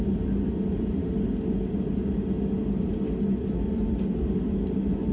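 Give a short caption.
Steady cabin rumble of an Airbus A320-family airliner taxiing, its jet engines at taxi power, with a steady low hum.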